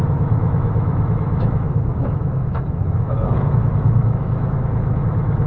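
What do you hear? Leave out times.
Semi-truck's diesel engine running as the tractor-trailer rolls slowly, heard from inside the cab: a steady low rumble.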